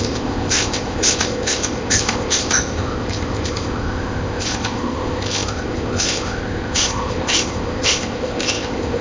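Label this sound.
ratchet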